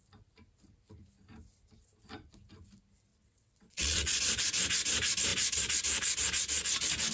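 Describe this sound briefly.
A welded steel nail-puller tube is being abraded. First a small cordless power sander whines steadily against the metal.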